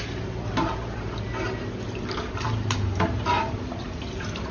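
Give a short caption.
A slotted metal spatula scoops fried peanuts out of hot oil in a nonstick wok and tips them into a wire-mesh strainer: scattered scrapes and clinks, with oil dripping and trickling from the strainer back into the pan. A low steady hum runs underneath.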